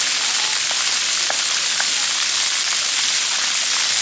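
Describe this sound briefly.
Splash-pad fountain jets spraying up from the ground and water falling back onto wet concrete: a steady, even hiss and patter.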